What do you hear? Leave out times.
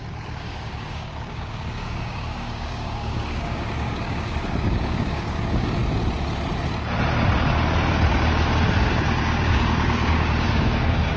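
Swaraj 963 FE tractor's three-cylinder diesel running steadily under load, pulling a super seeder in fourth low gear.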